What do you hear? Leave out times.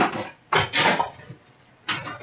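Hands handling wrapped hockey card packs and their cardboard box on a glass counter: irregular crinkles, rustles and light knocks.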